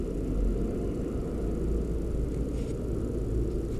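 Steady low background rumble with no distinct events, the kind of outdoor noise picked up by a camera's microphone.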